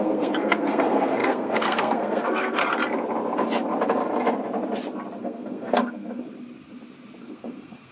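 Miniature railway turntable being turned by hand with a model steam locomotive on it, the metal rotating with a grinding squeal and many small clicks, easing off about five and a half seconds in with a last sharp click. A couple of small knocks follow near the end.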